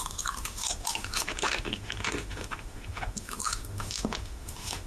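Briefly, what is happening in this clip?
Close-miked chewing and biting of chocolate brownie, a run of irregular wet mouth clicks and smacks with occasional crunches.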